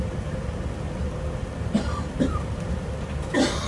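A person coughing: two small throat sounds about halfway through, then one loud cough near the end, over a low steady room hum.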